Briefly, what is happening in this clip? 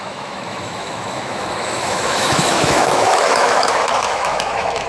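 Garden-scale model steam train running past close by. It grows louder as it approaches.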